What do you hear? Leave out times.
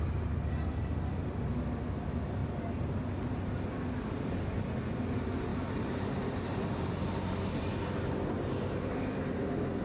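Vintage electric street trams rolling past on street track, a steady rumble of wheels on rails.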